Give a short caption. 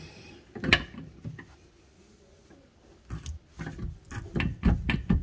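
Metal tools working the brass venturi nut of a Thermador gas range burner: repeated bursts of metal clicking and scraping as the nut is turned, separated by short pauses.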